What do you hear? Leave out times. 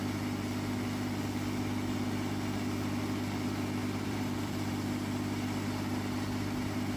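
Atlas Copco XA 420 towable diesel air compressor running steadily: an unchanging engine drone with a strong low hum and no change in speed.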